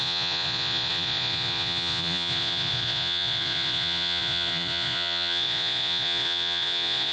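Electric drill spinning a 54 mm hole saw into the timber of the cabinet base, a steady motor whine that dips slightly in pitch as it bites a little past halfway, with a rattling chatter near the end.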